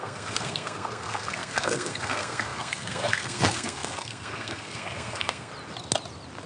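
Cooking oil trickling into a nonstick frying pan, with a few light knocks of handling. Near the end there is a sharp clink, like a spoon striking a stainless steel bowl while egg batter is stirred.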